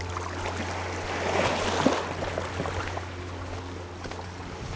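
Small waves lapping and trickling at the edge of a shallow sandy shore, rising for a moment about two seconds in.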